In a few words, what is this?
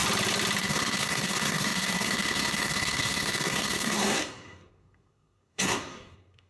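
impact wrench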